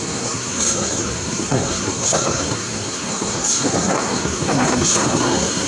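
Kawasaki KLX300SM supermoto's single-cylinder engine running while under way, with short sharp high ticks recurring about every second and a half.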